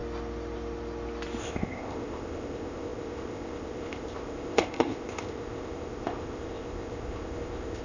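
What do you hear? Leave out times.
A handful of sharp computer mouse clicks over a steady hum.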